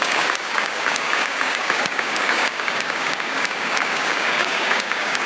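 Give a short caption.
Church congregation applauding.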